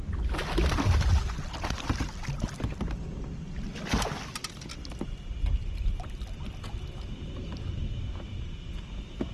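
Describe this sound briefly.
Water splashing and sloshing around a fishing kayak.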